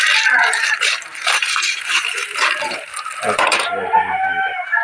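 Clicking and rattling of a tripod light stand's metal and plastic parts being handled and fitted together, then a rooster crowing once in the background about three and a half seconds in.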